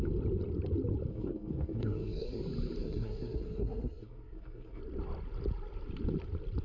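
Underwater sound picked up by a diver's camera: a steady low rumble and gurgle of water with scattered small clicks. About two seconds in, a scuba regulator hisses for about two seconds on the diver's inhale.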